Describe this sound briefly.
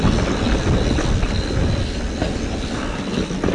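Yeti mountain bike riding over a rocky dirt trail.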